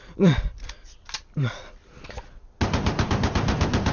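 A rapid burst of PPSh submachine-gun fire, about eleven shots a second, starting about three seconds in. Before it come two short falling cries from a man's voice and a few scattered knocks.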